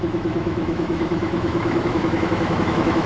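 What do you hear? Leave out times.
ČD class 742 diesel-electric locomotive's six-cylinder diesel engine running.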